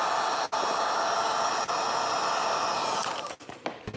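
Handheld Wagner heat gun blowing steadily while warming vinyl wrap at a panel's edge, switched off a little over three seconds in.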